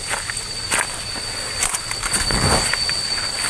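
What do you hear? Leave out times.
Footsteps and the rustle of leafy undergrowth brushing past as someone walks through dense vegetation, with scattered soft crackles and snaps. A steady high-pitched tone runs underneath.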